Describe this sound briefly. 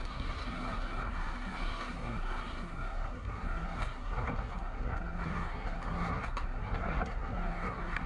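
Ford Fiesta R5 rally car's turbocharged 1.6-litre four-cylinder engine driven hard, its pitch rising and falling again and again as it revs up, changes gear and comes off the throttle. A steady rush of wind and road noise runs underneath.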